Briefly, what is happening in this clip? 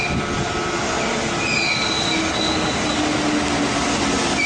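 Kintetsu electric train pulling into the station alongside the platform.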